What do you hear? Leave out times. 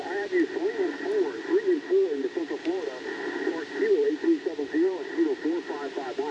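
A distant amateur radio operator's voice received on an Icom IC-705 transceiver and played through its speaker: thin, narrow-band speech over hiss, the other station's reply during a contact.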